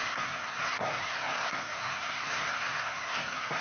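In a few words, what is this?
stir-fry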